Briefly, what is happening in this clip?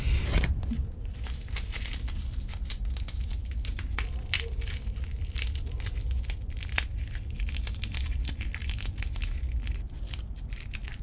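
Painter's masking tape being peeled off freshly painted camper walls, close to the microphone: a continuous ripping tear full of small crackles. It comes in several pulls.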